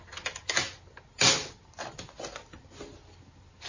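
Light clicks and taps of craft tools being handled on a tabletop, starting with a plastic bone folder being slotted into a scoring board, and one sharper, louder knock about one and a half seconds in.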